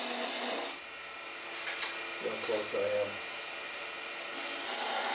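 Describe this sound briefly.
Parting tool cutting grooves into a spinning wooden blank on a Laguna wood lathe, making the first parting cuts between the rings.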